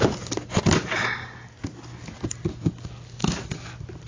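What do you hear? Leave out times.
A cardboard USPS mailing box being torn open by hand.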